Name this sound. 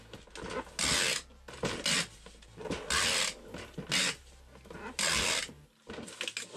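packing tape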